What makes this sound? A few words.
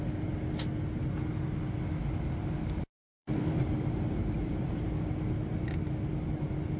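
aircraft cabin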